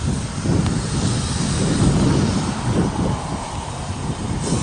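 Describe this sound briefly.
Narrow-gauge steam locomotive moving slowly with its cylinder drain cocks open, blowing off a steady loud hiss of steam.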